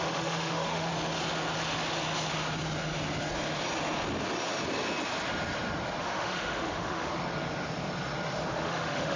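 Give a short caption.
Airbus A319 jet engines running steadily on the ground, a loud, even rush with a faint whine.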